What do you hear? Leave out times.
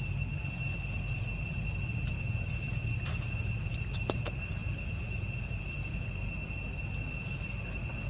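Insects shrilling steadily, a continuous high whine at two pitches, over a low rumble.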